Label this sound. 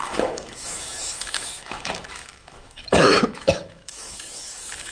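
spray paint can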